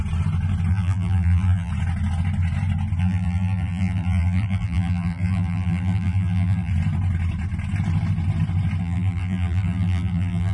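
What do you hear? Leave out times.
Lifted square-body Chevrolet pickup's engine idling steadily, its sound mostly low-pitched and unchanging.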